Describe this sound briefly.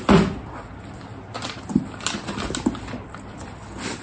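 Wet wipe rubbing over the outside of a pebble-leather handbag to clean it, a soft, steady scuffing, broken by several sharp knocks and clicks as the bag and its fittings are handled.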